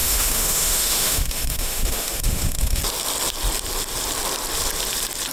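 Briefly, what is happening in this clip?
Pork belly sizzling and spitting in a frying pan, a steady crackling hiss.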